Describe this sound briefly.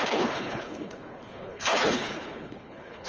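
Gunfire.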